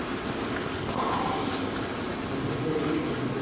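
Marker pen writing on a paper sheet pinned to a wall: faint scratching strokes, with a light tap about half a second in.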